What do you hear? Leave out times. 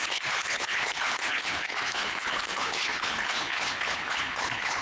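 Audience applauding, many people clapping at once, holding a steady level.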